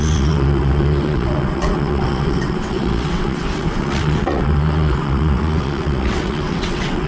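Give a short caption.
Canister camping stove burner running with a steady hiss, with a few sharp clicks and knocks of a frying pan and utensils handled on and around it.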